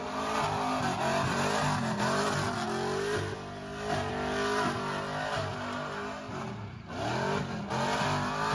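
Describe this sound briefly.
Pickup truck engine revving hard, its pitch rising and falling over and over as the truck does donuts, with the rear tires spinning and sliding on asphalt.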